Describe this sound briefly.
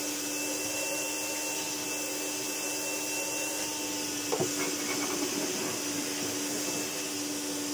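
Hoover Enigma Evo PU31 bagged upright vacuum cleaner running steadily, a constant whine over a hiss, while its hose nozzle sucks at a filter.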